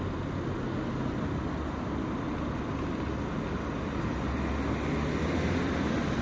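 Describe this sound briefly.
Steady outdoor background noise: an even hiss with a low rumble underneath, with no clear clicks.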